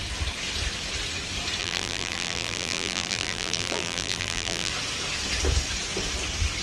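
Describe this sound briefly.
Steady splashing and trickling of a garden water feature, with water spilling down into a pond.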